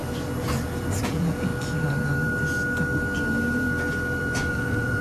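Inside a Hakone Tozan Railway carriage: a steady low rumble with a steady high-pitched hum that starts nearly one and a half seconds in, a few faint voices and scattered light clicks.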